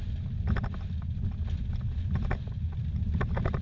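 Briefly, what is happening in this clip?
A vehicle driven fast on a rough dirt road, heard from inside the cab: a loud, steady low rumble of engine and tyres, with frequent knocks and rattles as it bounces over ruts and gravel.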